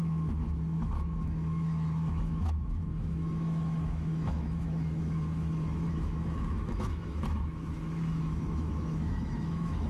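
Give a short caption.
Bobcat T770 skid steer's diesel engine running steadily under load, heard from inside the cab, with a handful of sharp knocks and clanks from the loader and bucket as it works the snow.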